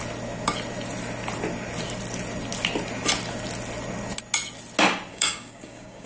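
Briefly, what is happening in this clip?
Metal spoon clinking and scraping against a glass mixing bowl while raw chicken pieces are stirred into a spice marinade: irregular clinks.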